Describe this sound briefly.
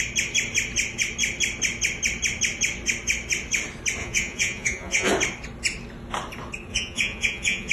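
Guinea pig chirping.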